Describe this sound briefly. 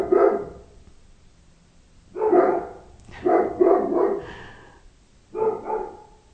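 Dogs barking repeatedly: about eight short barks in uneven groups of one to three.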